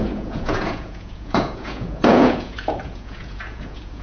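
A sudden loud bang about two seconds in, with a short ring in the room: a balloon bursting while a puppy plays with it. Softer knocks and bumps of the balloons come before it.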